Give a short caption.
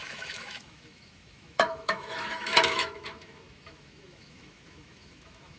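Water-filled aluminium cooling basin on a pot still being handled.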